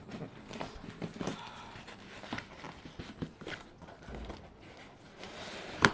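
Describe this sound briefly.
Cardboard box and polystyrene foam packing being handled as a TV is worked out of its carton: scraping and rubbing noise, broken by a few sharp knocks.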